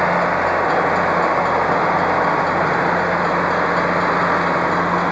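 Dinner-train passenger cars rolling slowly past on the rails, a steady noise of wheels on track with a faint hum under it.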